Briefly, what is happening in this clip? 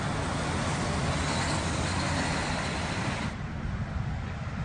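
Roadside traffic: diesel semi-trucks hauling heavy equipment and cars driving past, a steady mix of engine drone and tyre noise that swells as vehicles go by.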